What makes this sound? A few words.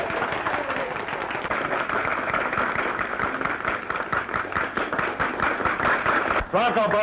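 applause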